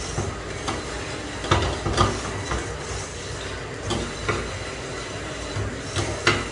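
Wire whisk stirring flour and oil in an aluminium saucepan, its wires scraping and tapping against the pan in irregular light clicks.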